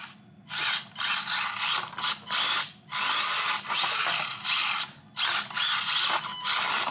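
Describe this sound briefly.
Axial SCX24 1/24-scale RC crawler's small electric motor and gears whirring in many short stop-start bursts as the truck crawls up and over a pair of shoes under throttle.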